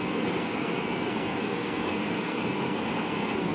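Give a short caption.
JCB 3DX backhoe loader's diesel engine running steadily under digging load as the backhoe arm works, with a few faint clicks now and then.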